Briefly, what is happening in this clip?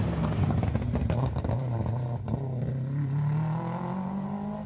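Historic rally car's engine revving hard, its pitch climbing and dropping back several times.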